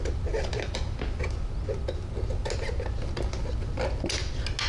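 Light metallic clicks and clinks of a piston ring being spread with small ring pliers and worked into the grooves of a John Deere B piston, with two sharper clinks near the end.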